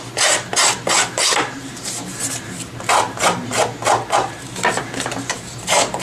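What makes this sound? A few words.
scissors on paper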